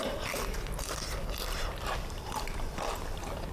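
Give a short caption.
People chewing and biting into fried Indonesian street snacks, with scattered short, crisp crunches at irregular intervals.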